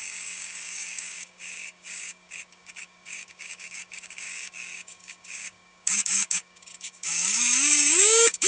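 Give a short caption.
DC motor under a PWM speed controller whirring in short, choppy bursts.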